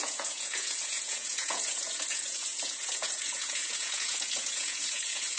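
Tap water running and splashing into a basin of soapy water as a plastic washing-machine part is scrubbed with a toothbrush, with many small clicks and splashes throughout.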